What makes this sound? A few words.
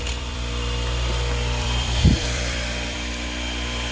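chain grinder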